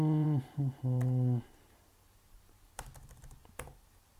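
A man's level-pitched hum for about a second and a half, broken twice, followed by a few separate keystrokes on a computer keyboard as code is typed.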